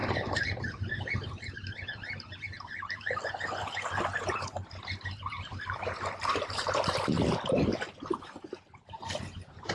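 Small waves lapping and splashing against rocks at the water's edge, uneven and washing, with one louder rush of noise about three-quarters of the way in.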